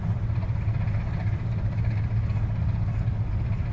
Hermann-Schneider-Allee, Karlsruhe, Deutschland - cargo ship upstream - Frachter bergwärts
A sunny afternoon near the river Rhine.
Equipment: Tascam HD-P2; AKG SE 300B / CK91
Recording: ORTF